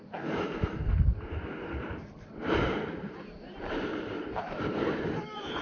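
A man breathing heavily close to the microphone while walking, a few loud breaths in and out.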